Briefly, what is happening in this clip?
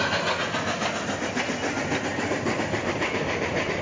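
Narrow-gauge steam locomotive hauling a passenger train.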